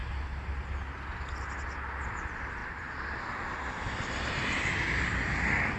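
Distant DB class 218 diesel-hydraulic locomotive approaching along the line, a faint, even rumble and hiss that swells a little near the end. A few short bird chirps come about one and a half seconds in.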